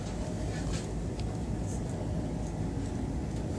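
Steady low running rumble of an ICE high-speed train, heard from inside the passenger car as it crosses a steel truss bridge.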